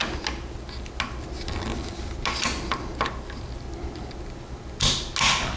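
Ryzen torque wrench turning a Threadripper socket's retention screw: scattered light clicks, then two louder sharp snaps about four and a half seconds in, the wrench popping as it reaches full torque.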